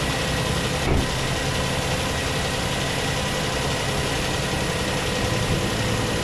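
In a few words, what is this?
car engine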